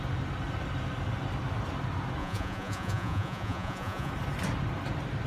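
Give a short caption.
Pickup truck engine idling with a steady low hum, heard through the open cab door, with scattered faint clicks and knocks.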